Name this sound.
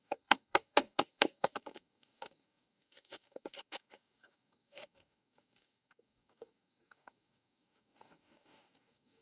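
knife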